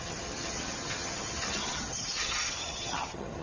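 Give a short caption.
Metal tube laser cutting machine running: mechanical hum and motor noise in short segments that switch abruptly, some with loud hissing and a few knocks.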